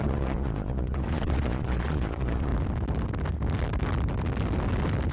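Strong, gusty wind buffeting the microphone in a loud low rumble, over choppy lake water.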